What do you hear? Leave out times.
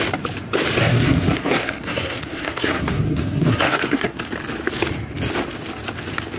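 Plastic trash bags crinkling and rustling as gloved hands rummage through them and shift discarded phone parts, with irregular crackles throughout.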